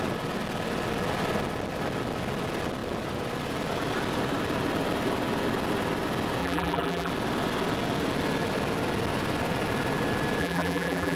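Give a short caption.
Helibras HB 350 Esquilo helicopter in flight, heard from inside its cabin: a loud, steady rotor and engine noise.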